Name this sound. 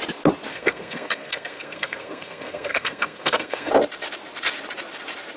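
lathe parts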